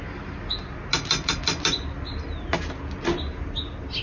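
Metal spoon clinking against a small glass bowl while stirring water: a quick run of about five sharp clinks, then two single knocks as the spoon is set down on a glass sheet.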